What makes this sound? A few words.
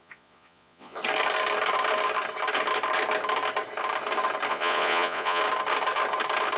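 metal lathe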